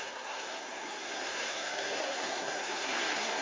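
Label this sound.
train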